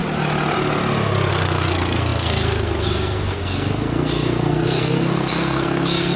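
A motor vehicle's engine running close by, its pitch sinking and then climbing again as it moves.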